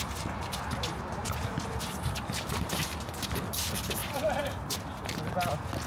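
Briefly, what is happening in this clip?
Outdoor pickup basketball game: a basketball bouncing and dribbled on the asphalt court and players' feet running, as scattered knocks, with voices of players calling out now and then.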